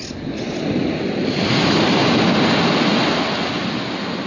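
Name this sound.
ocean waves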